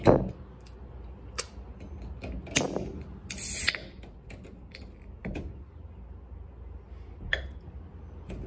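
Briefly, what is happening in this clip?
Boiled blue crab being cracked and picked apart by hand and eaten: scattered sharp cracks and snaps of shell.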